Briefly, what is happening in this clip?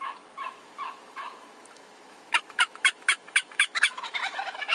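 Wild turkeys gobbling.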